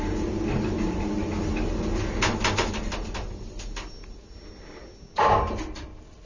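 Kone passenger lift with an EcoDisc machine arriving at a floor: the car hums steadily, a few clicks come as it levels and stops, and a sharp knock about five seconds in rings briefly. About a second later the car doors start sliding open with a rumbling rattle.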